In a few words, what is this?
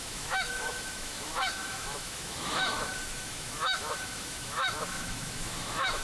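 bird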